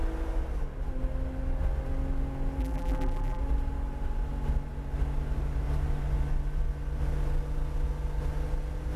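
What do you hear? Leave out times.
Porsche 911 GT3 RS's naturally aspirated flat-six, heard from inside the cabin, pulling hard under full acceleration.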